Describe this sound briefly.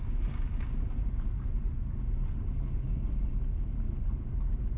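Steady low rumble of a car driving slowly, heard from inside the vehicle: engine and tyre noise.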